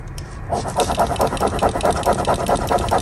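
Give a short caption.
A metal jewellery piece rubbed rapidly back and forth on a black touchstone, laying down a streak for testing whether it is silver.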